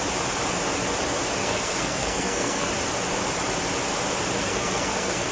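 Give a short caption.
Ōko Falls, a tall waterfall, pouring down a rock face into its plunge pool: an even, unbroken rush of falling water.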